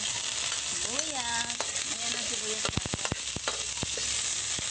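Garlic and onion sizzling in hot oil in a wok, a steady hiss. A metal turner stirs and scrapes against the pan, with a quick run of sharp taps about three seconds in.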